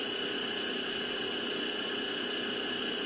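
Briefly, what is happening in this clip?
Novete VT-DH003 cordless handheld vacuum cleaner running steadily: a constant high motor whine over a rush of air, unchanging in pitch and level.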